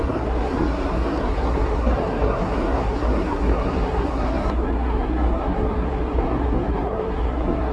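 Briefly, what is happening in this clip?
Steady rumble and rush of a large ferry under way at sea, heard on the open deck: a deep engine drone mixed with wind and the water noise of the wake.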